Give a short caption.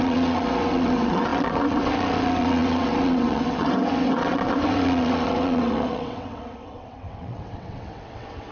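Dodge Durango R/T's 5.7-litre Hemi V8 exhaust: the engine note climbs under acceleration.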